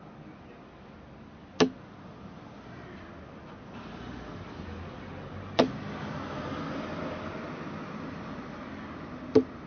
Soundscapes > Urban
Splott - Cone Taps Cars Seagulls - Railway Street
fieldrecording, splott, wales